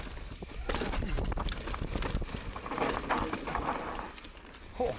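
Wind rushing over the microphone while a downhill mountain bike rattles and knocks over rough trail at speed, with a steady low rumble and many short clanks and thuds.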